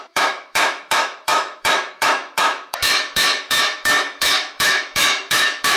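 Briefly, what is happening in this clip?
Hammer striking a steel punch against a red-hot spot on a steel helmet face mask to shape the relief.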